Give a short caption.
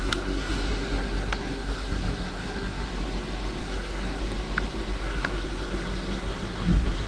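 Steady room tone, a low hum with hiss.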